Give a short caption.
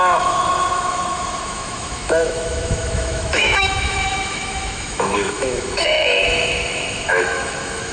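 Ghost-hunting spirit box giving out about eight short, echoing, voice-like fragments. Each one starts abruptly and rings out.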